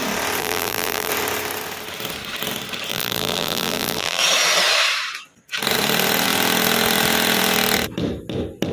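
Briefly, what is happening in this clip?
Corded rotary hammer drill boring into a plastered wall, running in three bursts with short pauses between.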